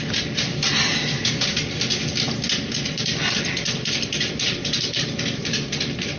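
A flock of small backyard birds calling at the feeders: a dense scatter of short, high chips, busiest around the middle.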